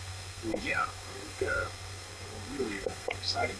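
Soft, low voices speaking, too quiet to make out, broken by three sharp clicks: one about half a second in and two close together near the end. A steady low hum runs underneath.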